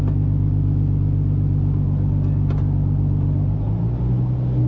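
A motor running with a steady low hum made of several tones, its pitch shifting slightly about four seconds in; a couple of faint clicks.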